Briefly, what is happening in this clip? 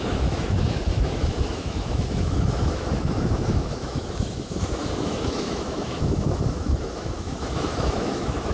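Wind buffeting the microphone in uneven gusts, over small waves washing onto a shingle beach.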